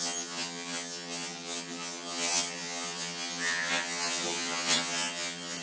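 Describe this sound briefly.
Small open fire of twigs, dry leaves and coconut husks crackling, with scattered sharp pops.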